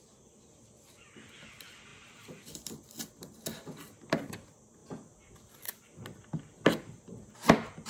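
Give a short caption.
Kitchen knife slicing pimenta de cheiro peppers on a plastic cutting board.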